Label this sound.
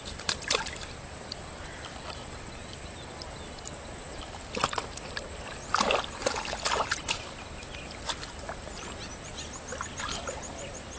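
water splashing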